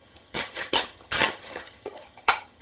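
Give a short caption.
Irregular clicks, knocks and light clatter of hands and tools working on a plastic ceiling light fitting and its cable, coming in clusters with short quiet gaps between.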